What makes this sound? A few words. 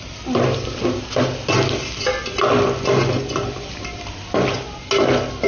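spoon stirring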